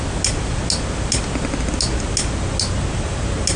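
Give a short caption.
Computer mouse clicking.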